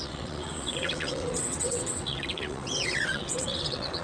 Seigy, France - Countryside in winter
Seigy, France, Winter atmosphere winter, few birds, car passes away
by F Fayard - PostProdChahut
Sound Device 633, MS Neuman KM 140-KM120
France métropolitaine, France